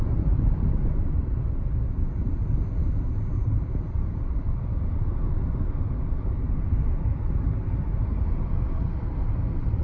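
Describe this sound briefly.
Steady low road rumble of a moving car, heard from inside the cabin.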